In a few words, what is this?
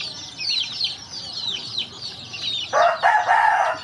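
duckling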